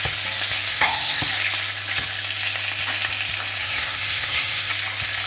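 Bacon rashers sizzling as they fry in hot oil in a nonstick frying pan, with a wooden spatula now and then tapping and scraping the pan in short clicks. A steady low hum runs underneath.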